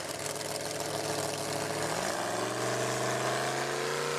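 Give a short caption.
Lifted mud-bogging pickup's engine revving hard as its mud tires spin in the mud pit, its pitch dropping and climbing again several times.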